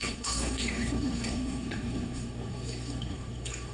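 Spoons clinking and scraping against bowls of macaroni: a few light clicks, the loudest about half a second in, then faint scattered ticks over a faint steady hum.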